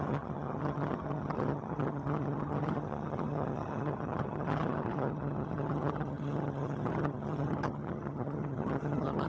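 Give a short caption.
Motorbike riding along, with steady engine and road noise and wind buffeting the microphone.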